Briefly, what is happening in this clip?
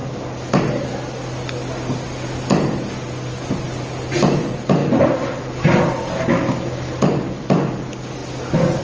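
Large knife chopping a rohu fish into chunks on a wooden block: about a dozen sharp chops at an uneven pace, over a steady low hum.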